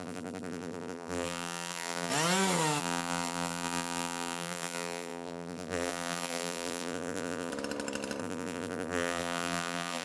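Small two-stroke chainsaw engine revving up and falling back several times, holding steady between revs.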